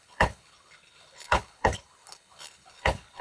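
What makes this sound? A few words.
broom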